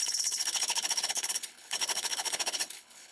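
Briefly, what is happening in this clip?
Hacksaw cutting through a steel bar clamped in a vise, in steady back-and-forth strokes.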